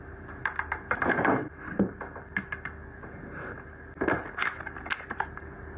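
Hands handling ornate makeup packaging, making a run of small clicks, taps and a brief rustle in irregular clusters over a faint steady hum.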